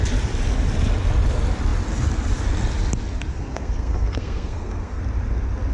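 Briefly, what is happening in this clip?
Wind buffeting a GoPro's microphone, a steady low rumble under an even rushing hiss of rain and street noise.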